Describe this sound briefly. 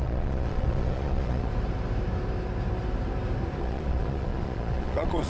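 Old bus on the move, heard from inside the passenger cabin: a steady low engine and road rumble with a faint engine hum, even throughout. A few short words are spoken over it.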